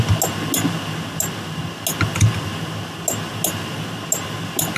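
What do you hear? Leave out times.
Computer mouse buttons and keyboard keys being pressed.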